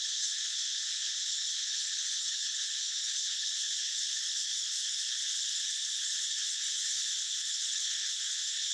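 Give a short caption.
Cicadas calling: a loud, steady, high-pitched buzz that holds without a break.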